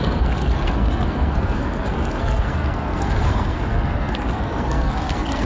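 Wind buffeting the microphone: a steady rumbling noise that cuts off suddenly near the end.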